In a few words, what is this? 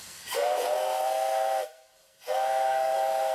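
steam train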